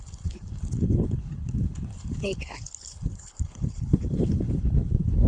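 Rumbling, rubbing noise of a handheld phone's microphone being moved about, with light rustling as a gloved hand picks through low bog shrubs.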